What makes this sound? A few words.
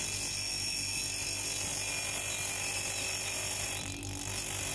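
bench grinder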